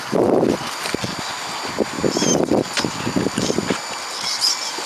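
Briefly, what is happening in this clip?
Electric motor and gears of a radio-controlled rock crawler whining as it drives over grass and climbs rocks, with a few sharp knocks.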